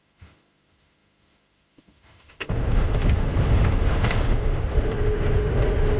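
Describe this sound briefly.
A few soft clicks in near quiet.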